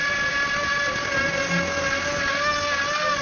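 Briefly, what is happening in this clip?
Bosch POF 1400 ACE plunge router running at speed while being guided through a cut: a steady high motor whine whose pitch wavers slightly now and then under load.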